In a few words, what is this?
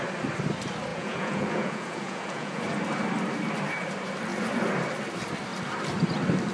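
horse hooves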